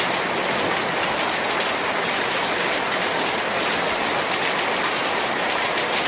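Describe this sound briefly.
Steady rain falling, an even soft hiss with scattered individual drop taps.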